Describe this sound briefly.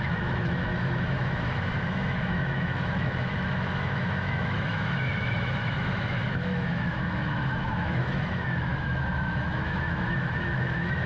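Dirt-track race car engine running hard at racing speed, its pitch rising and falling over and over as the throttle comes on and off.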